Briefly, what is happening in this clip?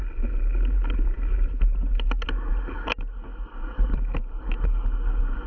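Continuous wind and vibration rumble on a bike-mounted camera's microphone as a Giant Stance 1 mountain bike rolls along a dirt forest trail. Scattered sharp clicks and knocks come from the bike over bumps.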